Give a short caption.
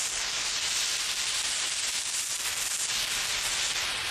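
Steady static-like hiss with no distinct launch or explosion blasts standing out.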